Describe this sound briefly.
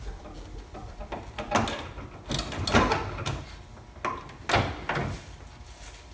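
Land Rover LR3's front grille being unclipped and pulled off: irregular clicks and knocks as the retaining tabs are pushed down and the grille comes free.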